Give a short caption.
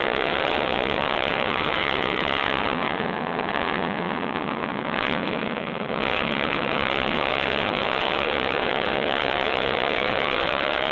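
Chainsaw's two-stroke engine powering a homemade snowblower, running loud with its pitch wavering up and down.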